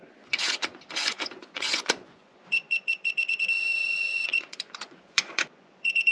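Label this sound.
electric ratchet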